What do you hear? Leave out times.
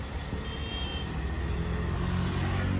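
A car's engine and road noise heard from inside a moving car, the low rumble rising in pitch and getting louder as it picks up speed.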